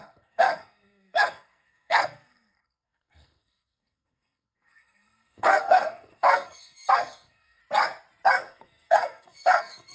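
French bulldog barking at a remote-control toy truck she dislikes. Four short barks, a pause of about three seconds, then a steady run of barks about three every two seconds.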